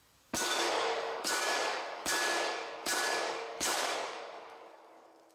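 Five .40 S&W pistol rounds striking a steel silhouette target, a little under a second apart. Each hit lands with a sharp clang and the plate rings on with a steady tone, fading away after the last hit.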